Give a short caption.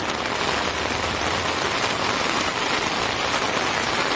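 Steady light rain falling on wet pavement, an even hiss.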